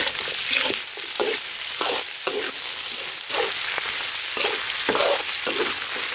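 Sliced shallots and ginger sizzling in hot oil in a large metal wok, while a spatula scrapes and knocks against the wok in repeated strokes, about one or two a second, as they are stirred.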